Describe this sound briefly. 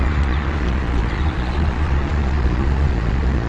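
Steady outdoor background noise with a strong low rumble.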